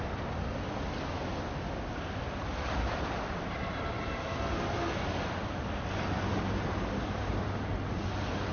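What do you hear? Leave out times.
Steady wash of sea water with wind buffeting the microphone, over a faint low steady hum.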